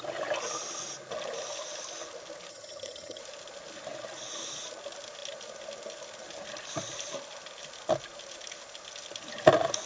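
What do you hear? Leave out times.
Underwater sound of a scuba diver's exhaled bubbles: rushes of bubbling over a steady watery hiss.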